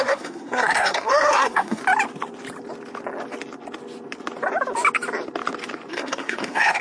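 Sped-up sound of voices, turned high and squeaky, coming in short clusters of bending, rising-and-falling calls a few times, over quick clicks and rustles of a cardboard toy box being handled.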